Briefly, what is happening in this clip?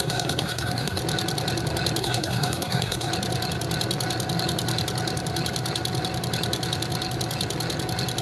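Electric mixer motor running steadily, beating egg whites for a meringue frosting, with a constant hum.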